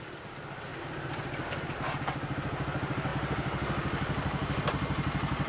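Motorcycle engine pulling up close and idling with a rapid, even putter, growing louder over the first couple of seconds and then holding steady.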